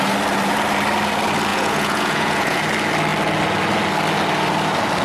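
A heavy engine idling steadily, with a loud noisy wash over it from the arena.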